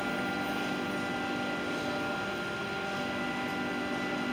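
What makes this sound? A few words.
organ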